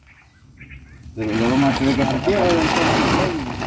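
Chopped silage being pushed into a woven plastic feed sack, a rustling, crunching noise that starts about one and a half seconds in and is loudest near the end, with quiet men's voices over it.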